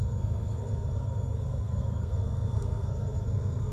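Low, steady rumble of a freight train approaching in the distance, with crickets chirping faintly.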